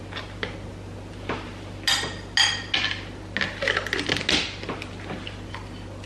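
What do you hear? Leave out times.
A spoon scooping Greek yogurt and clinking against a glass mixing bowl: irregular clusters of sharp taps and clinks.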